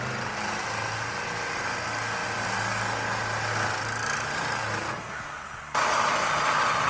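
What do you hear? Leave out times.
Reciprocating saw (Sawzall) cutting through the steel tubes of a Harley-Davidson Sportster frame, a loud, steady buzz of the blade in the metal.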